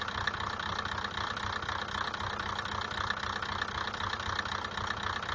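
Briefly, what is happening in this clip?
Diesel engine of the KiHa 2004 railcar idling steadily beneath the car body, heard close up with a fast, even firing pulse.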